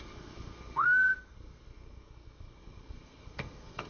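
One short whistle, rising in pitch, about a second in, whistled into the microphone of a Kenwood TS-440 to drive it on single sideband for a power-output test; a few faint clicks around it.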